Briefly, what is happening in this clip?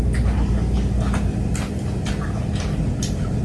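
Eating sounds: ramen broth slurped from a stainless steel bowl, with scattered small clicks and slurps of chopsticks and noodles.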